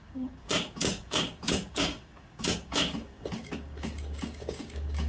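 Industrial straight-stitch lockstitch sewing machine sewing a line at slow speed: a run of sharp mechanical clacks, about three or four a second, followed by a steady low motor hum for the last couple of seconds.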